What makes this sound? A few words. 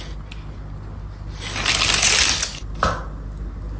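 parchment paper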